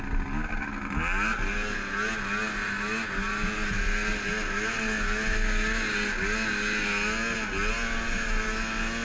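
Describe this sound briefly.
A 2002 Ski-Doo MXZ X 440 snowmobile fitted with an 800 two-stroke engine, running under way and revving up and down repeatedly as the throttle is worked. A steady rush of wind noise runs under it.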